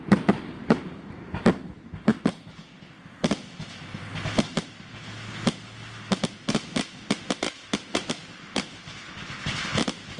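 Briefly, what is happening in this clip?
Fireworks display.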